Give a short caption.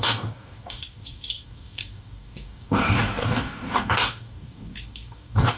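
Light clicks and clinks of small metal hardware, a washer, a nut and a screw fitted through a rubber disc, being picked up and handled on a wooden workbench.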